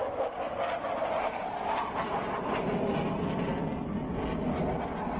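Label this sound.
jet engine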